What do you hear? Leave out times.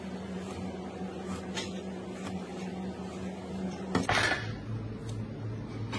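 Large curved chef's knife chopping slashes into a whole fish on a plastic cutting board: a series of sharp knocks as the blade strikes through onto the board.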